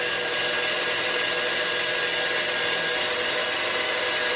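KitchenAid stand mixer running steadily with its wire whisk beating cream in a steel bowl, a constant motor whine over the whirr of the whisk. The cream is close to fully whipped.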